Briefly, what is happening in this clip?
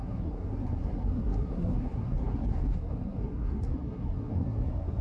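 Steady road noise inside a moving car's cabin: a low tyre and engine rumble.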